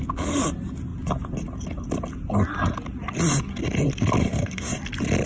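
French bulldog chewing a hard iced cookie off the ground, in irregular crunches and bites. The loudest crunches come about half a second in and about halfway through.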